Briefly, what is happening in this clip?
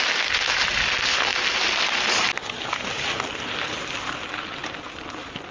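Knobby mountain-bike tyre rolling over loose gravel and dirt: a steady crunching crackle.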